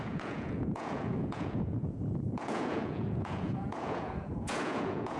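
A string of rifle shots from a 5.56 gas-piston AR-15, about eight sharp cracks spaced a half second to a second apart, each trailing off in echo; the loudest comes near the end.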